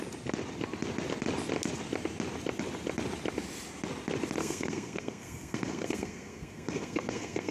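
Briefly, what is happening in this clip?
Aerial fireworks display.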